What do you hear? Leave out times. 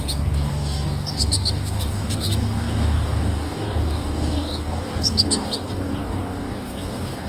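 Small birds, American goldfinches, chirping in short high calls scattered throughout.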